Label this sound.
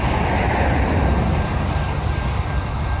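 train horn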